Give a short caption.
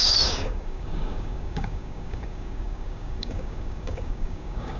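Computer keyboard keys clicking faintly and sparsely as a word is typed.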